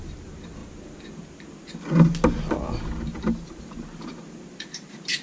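Handling noise from hands working a Zippo lighter insert and a steel multi-tool: low rumbling bumps with a louder one about two seconds in, and a few small clicks and taps near the end.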